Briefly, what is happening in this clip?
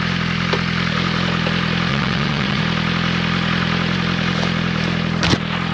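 BMW M1000RR's inline-four engine on its stock exhaust, revving hard as the motorcycle accelerates past.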